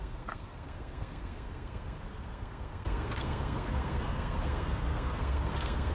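City street noise with road traffic. About three seconds in, it turns abruptly louder with a heavy low rumble of traffic and two sharp clicks, then drops back about three seconds later.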